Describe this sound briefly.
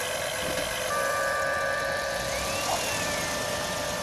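Huina 1593 RC excavator's electric motors whining in steady tones as the boom, bucket and cab move. The pitch shifts as each motion starts and stops, with short rising and falling glides now and then.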